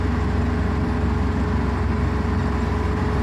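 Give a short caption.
Kubota DR472 combine harvester's 72-horsepower diesel engine running steadily.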